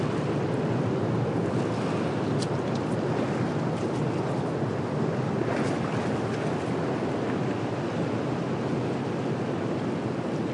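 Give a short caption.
Steady rush of ocean surf breaking around rocks, with a few brief higher washes of spray.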